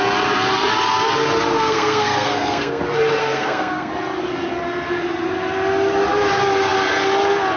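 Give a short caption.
Dirt-track race car engines running hard as a pack laps the oval.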